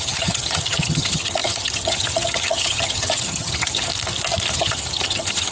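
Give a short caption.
Pot of broth simmering over an open wood fire, stirred with a metal ladle: a dense, fine crackling and bubbling with a few soft knocks of the ladle.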